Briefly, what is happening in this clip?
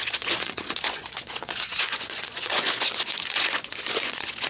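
Trading-card pack wrappers crinkling and crackling without a break as packs are handled and opened, with many sharp crackles.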